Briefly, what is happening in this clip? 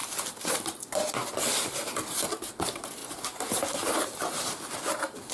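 Parcel being unpacked by hand: a cardboard shipping box handled and opened, with tearing and long spells of crinkling plastic packaging, and scattered light knocks between them.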